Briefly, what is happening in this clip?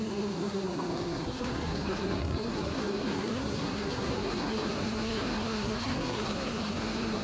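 DJI Flame Wheel multirotor's brushless motors and propellers buzzing, heard from the onboard camera. Several tones rise and fall together as the craft manoeuvres.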